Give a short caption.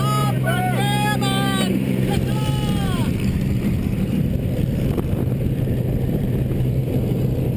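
Small single-engine jump plane's engine droning steadily inside the cabin.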